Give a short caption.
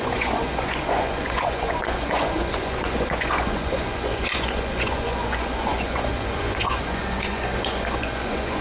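Close-miked chewing and biting of a person eating rice and dried fish by hand.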